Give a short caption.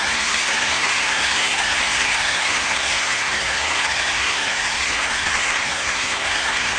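HO scale model trains running on sectional track.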